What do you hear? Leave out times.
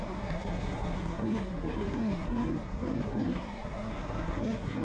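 Dirt bike engine heard from on the bike, revving up and down repeatedly as the rider works the throttle and shifts through a twisty trail.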